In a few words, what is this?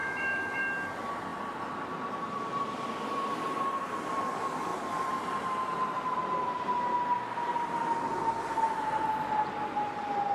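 train horn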